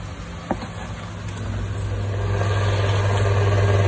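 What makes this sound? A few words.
hum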